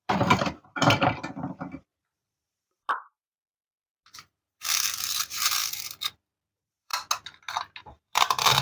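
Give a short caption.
Plastic toy fruit pieces being handled and set down: bursts of clicks, taps and rustling separated by silent gaps.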